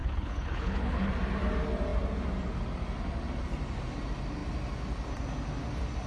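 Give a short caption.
XCMG XS143J vibratory road roller's Shanghai Diesel 114-series engine running steadily, a low even rumble with no change in pitch.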